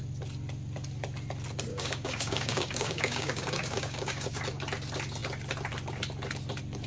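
A small group of people clapping, the claps starting about one and a half seconds in and thinning out near the end, over a steady low hum.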